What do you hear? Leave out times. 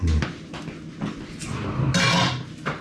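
A spoon clinking and scraping in a jar as a topping is spooned out over a bowl of porridge.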